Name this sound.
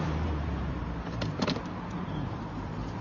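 car engine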